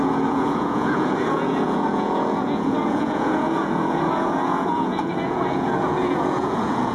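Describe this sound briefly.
Several dirt-track stock cars racing at once, their engines blending into one loud, continuous sound. Engine notes rise and fall as the cars go round the track.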